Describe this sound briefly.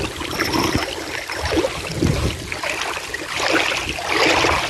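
Water splashing and running off a framed mesh fishing keepnet full of fish as it is lifted out of the shallows, with small waves lapping at the shore. Gusts of wind on the microphone come and go.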